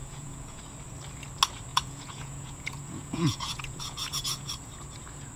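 Light clinks and clicks of a spoon and hands against bowls: two sharp clicks about one and a half seconds in, then a run of quick clinks in the second half.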